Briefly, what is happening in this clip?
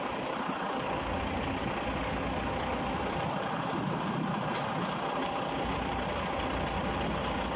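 Diesel engine of a stationary USP 5000 RT ballast regulator running steadily.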